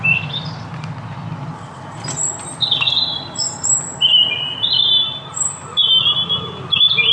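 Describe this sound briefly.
Wild birds chirping and singing.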